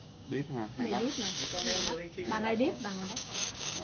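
Speech in Vietnamese, with a high scratchy rubbing hiss twice over it.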